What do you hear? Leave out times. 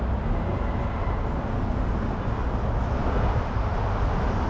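Steady city traffic and road noise of a car driving: a low rumble of engine and tyres.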